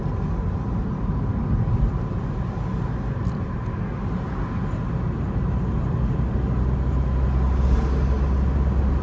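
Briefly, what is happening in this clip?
Car driving along a city street, heard from inside the cabin: a steady low rumble of engine and road noise that swells and eases, with a few light clicks and a faint steady high tone.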